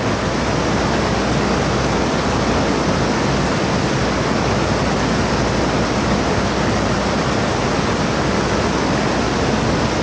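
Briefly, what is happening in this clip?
Steady rush of a mountain stream's flowing water, a constant even noise.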